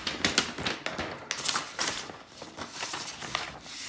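Sheets of paper being handled and turned over: a run of irregular rustles and crinkles with light taps.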